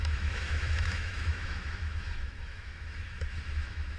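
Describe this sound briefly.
Wind buffeting the microphone of a jumper's point-of-view camera while descending under an open parachute canopy: a gusty low rumble with a steady airy hiss above it, and a few brief clicks.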